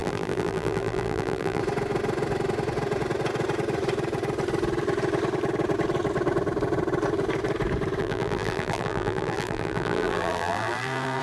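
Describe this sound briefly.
Peugeot Jet Force scooter engine with a tuned Laser exhaust, accelerating under full throttle.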